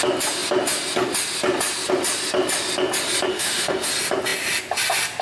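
Big Blu Mark 3 pneumatic power hammer with a 110 lb ram striking a bar on its anvil in a steady run of blows, about two a second, each with a short ring, and a hiss between them. Near the end the blows come quicker and lighter.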